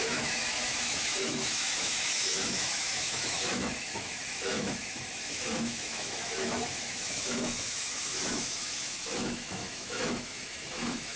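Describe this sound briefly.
Steam locomotive 30926 Repton, a three-cylinder Schools class 4-4-0, pulling away: a loud steady hiss of steam from the cylinder drain cocks.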